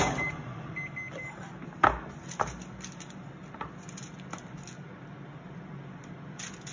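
A metal baking pan of roasted shrimp is set down on a wooden cutting board with a knock about one and a half seconds in. A silicone spatula then scrapes and lifts the shrimp off the foil lining with light clicks and ticks, over a steady low hum. There are a few faint short beeps near the start.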